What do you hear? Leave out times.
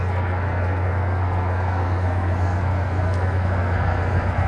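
Narrowboat diesel engine running at cruising speed, a steady low throb that grows louder as the boat draws near and passes.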